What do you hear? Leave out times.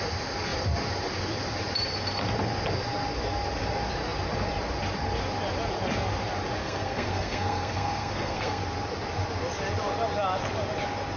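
Ambience of a cage-fighting bout in a near-empty arena: a steady hum with a high-pitched whine over it, a few short sharp thuds, and faint scattered shouted voices.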